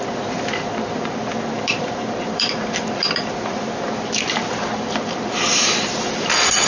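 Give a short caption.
A person eating a Japanese breakfast of negitoro rice bowl and miso soup: scattered clicks of chopsticks and tableware against bowls, chewing, and several short, noisy bursts, over a faint steady hum.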